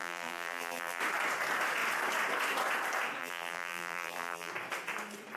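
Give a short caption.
Audience applauding: a dense run of clapping that builds quickly, holds steady.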